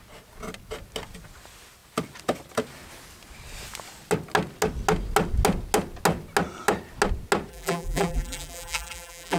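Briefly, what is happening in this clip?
Hammer nailing a wooden board onto a chicken coop. A few light taps come first.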